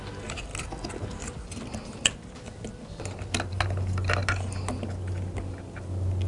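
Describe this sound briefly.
Hands handling a steering-wheel wiring harness, its connectors and plastic trim: scattered small clicks and rustles.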